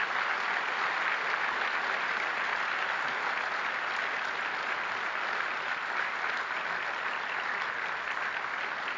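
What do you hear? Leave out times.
Audience applauding: dense, steady clapping from many hands that holds level throughout.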